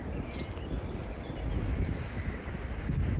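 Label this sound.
outdoor ambience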